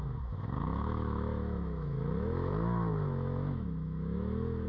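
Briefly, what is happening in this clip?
Off-road vehicle engine revving up and down over and over as it is driven over rough ground, with rattling and clattering from the machine.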